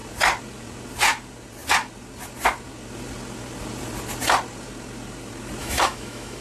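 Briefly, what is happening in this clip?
Kitchen knife chopping vegetables on a wooden cutting board.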